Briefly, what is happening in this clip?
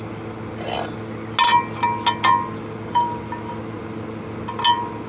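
Metal boat propeller clinking against the splined prop shaft of the sterndrive as it is lined up and slid on.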